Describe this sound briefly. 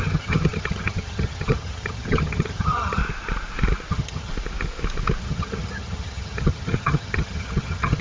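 Mountain bike jolting over a rutted sandy dirt track, heard through a handlebar-mounted camera: a continuous rumble of uneven low knocks and bumps as the bike rattles over the ruts.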